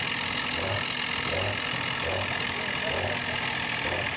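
Antique pulling tractor's engine running under load as it drags a weight-transfer sled, with a regular pulse a little over once a second. The announcer calls it a little stutter, though it still pulls hard at the bottom end.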